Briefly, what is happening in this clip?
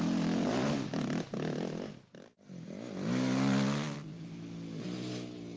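Sport quad (ATV) engines revving and accelerating on a dirt trail, the pitch rising and falling with the throttle as the quads pass.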